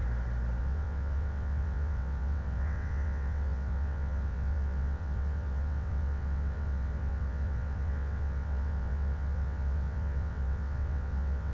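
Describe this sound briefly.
Steady low hum with a faint high whine above it, unchanging throughout, with a few faint brief sounds over it.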